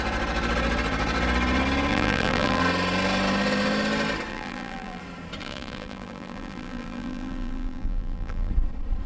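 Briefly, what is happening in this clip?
A 1975 Trabant's two-stroke twin-cylinder engine running as the car drives, with a rapid, ragged pulse.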